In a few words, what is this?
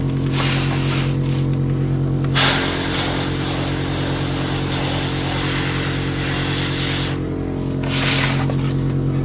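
airbrush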